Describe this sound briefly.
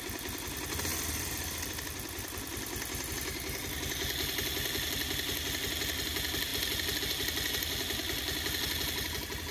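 Bajaj Pulsar 150's air-cooled single-cylinder engine running at a steady idle, with no revving; the owner presents its sound as an engine problem.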